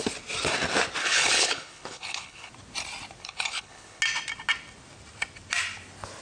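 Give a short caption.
Hand tools and bicycle parts being handled: scattered metallic clicks, clinks and short scrapes of hex keys and components, in irregular bursts with quiet gaps between them.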